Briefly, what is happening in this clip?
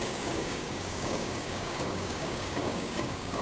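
Screw conveyor running, its auger carrying sand and cement up the tube: a steady motor hum under a dense, even rattle.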